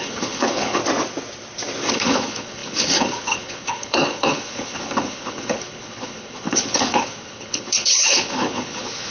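Scattered plastic clicks, knocks and rubbing from a scooter's CDI box and its wiring harness being handled and pushed onto a plastic mounting tab, with a brief scraping rustle about seven and a half seconds in.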